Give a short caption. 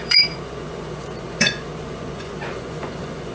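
A steel ladle clinking against a metal pan and a ceramic bowl while cooked mixture is scooped and spread.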